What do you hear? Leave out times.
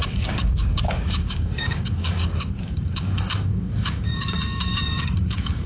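Metal detector beeping in a rapid run of short, same-pitch pulses over a buried metal target, with the soil being dug around it.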